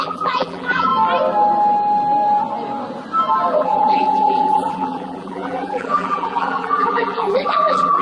Am Markt, Hameln, Germany PIED PIPER CHIMES PLAY (Rattenfänger Glockenspiel) - PIED PIPER CHIMES PLAY (Rattenfänger Glockenspiel)
Sound Recording of "PIED PIPER CHIMES PLAY" (Rattenfänger Glockenspiel) in the center of Hameln every morning. Tourist attraction based of history of Hameln and Pied Piper story with rats. These bells represent part of the story. In the sound recording is heard the performance of bells & pied piper flute.
Recorded with my first recorder ZOOM H4n PRO
External Binaural Microphones